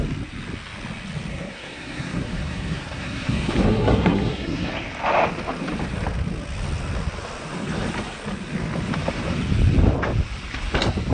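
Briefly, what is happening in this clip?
Wind rushing over a helmet camera's microphone on a downhill mountain-bike run. The bike rattles and the tyres clatter over wooden plank bridges, with a few sharp knocks.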